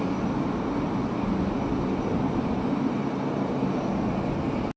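Steady aircraft engine noise that cuts off abruptly near the end.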